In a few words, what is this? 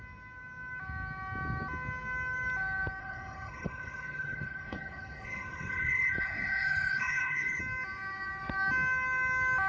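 ambulance siren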